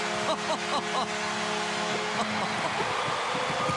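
Arena goal horn blaring over a cheering crowd, the home-team signal for a Coyotes goal. The horn's steady chord cuts off about two seconds in, and the crowd keeps cheering.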